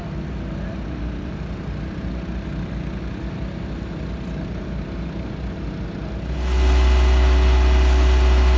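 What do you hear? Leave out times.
A steady engine drone with a low hum.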